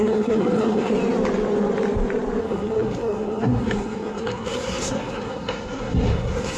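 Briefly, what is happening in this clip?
A colony of Indian honey bees (Apis cerana indica) buzzing in a steady hum that slowly grows a little quieter.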